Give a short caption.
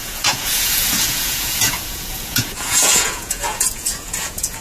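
Metal spatula stirring food in a metal wok (karahi) over a wood fire.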